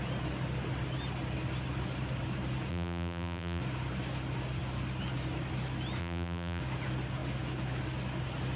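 Steady drone of an engine running at a constant speed, holding one low pitch without rising or falling.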